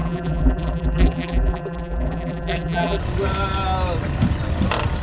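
Steady low rumble aboard a wooden fishing boat at sea, with faint voices calling in the middle.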